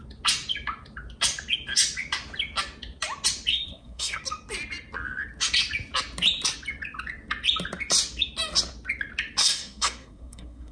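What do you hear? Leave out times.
Two budgerigars chattering and warbling to each other at close range: a rapid, unbroken stream of short chirps and clicks over a wavering warble.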